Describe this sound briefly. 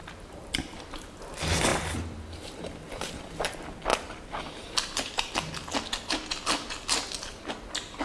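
Close-miked chewing and wet mouth sounds of a person eating pork curry and rice.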